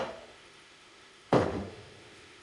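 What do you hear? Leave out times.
An irregular string of short knocks, clacks and clinks of metal and porcelain from cups and parts being handled at an Astoria Rapallo lever espresso machine.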